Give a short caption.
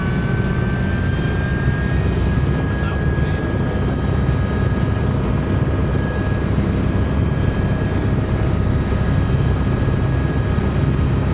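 Eurocopter AS350B3 Ecureuil heard from inside the cabin: steady heavy rotor noise with the whine of its Turbomeca Arriel turbine.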